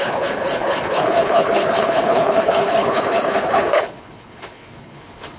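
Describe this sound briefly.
Singer electric sewing machine stitching through layers of denim.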